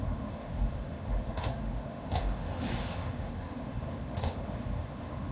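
Three faint, sharp clicks, about one and a half seconds in, two and a half seconds in and four and a half seconds in, over near-silent room tone.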